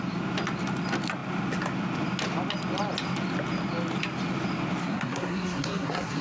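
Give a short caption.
A vehicle engine running steadily at close range, with light metallic clicks and knocks from a hand tool working the latches of an armoured vehicle's steel stowage bin.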